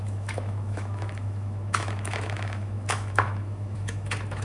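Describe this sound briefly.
A hand squishing pork slices in a watery blended marinade in a stainless steel pan.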